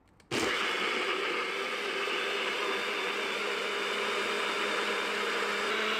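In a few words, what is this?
blender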